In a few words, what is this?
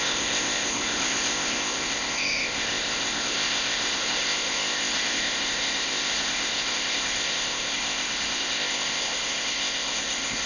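hot air station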